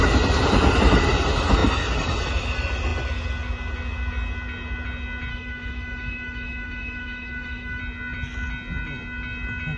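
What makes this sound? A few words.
passenger train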